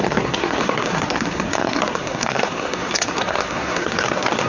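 Light rain falling, with irregular raindrop taps close by.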